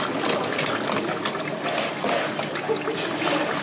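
Water running and trickling, with irregular sharp clicks and knocks throughout.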